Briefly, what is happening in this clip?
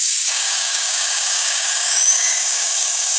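Air hissing out of a scooter's front tire through the open valve stem, its core removed to deflate the tire before breaking the bead.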